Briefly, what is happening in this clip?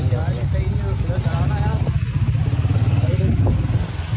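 A loud, uneven low rumble.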